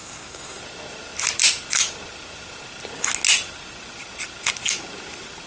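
Small sharp metal clicks from an Astra Cub .22 Short pocket pistol being worked by hand, in three groups of two or three clicks about a second and a half apart: the safety lever being moved and the trigger tried while the pistol is on safe.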